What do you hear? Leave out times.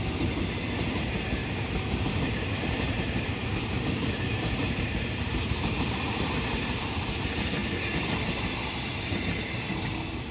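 Thai Hitachi diesel-electric locomotive passing close.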